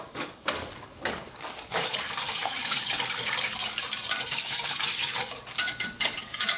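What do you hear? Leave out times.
Making Alfredo sauce in a stainless steel skillet: hissing and sizzling in the pan.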